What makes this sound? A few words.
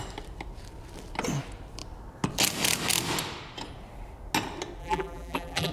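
impact driver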